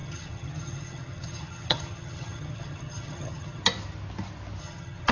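A wooden spoon stirring dry rolled oats as they roast in a non-stick frying pan, with a soft scrape of the flakes and three sharp taps of the spoon on the pan about two seconds apart. A steady low hum lies under it.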